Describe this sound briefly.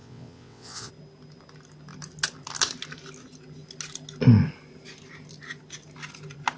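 Pre-cut cardboard model pieces being handled, creased and pushed together: scattered small clicks and crinkles over a faint steady hum.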